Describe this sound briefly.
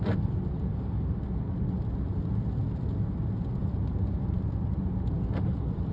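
Steady road and tyre rumble heard from inside a moving car's cabin on a wet highway.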